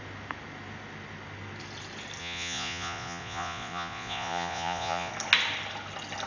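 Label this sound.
pouring water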